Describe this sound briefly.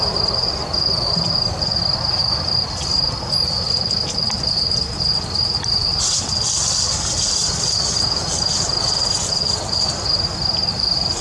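Night insect trilling: one steady high-pitched note held on a single pitch.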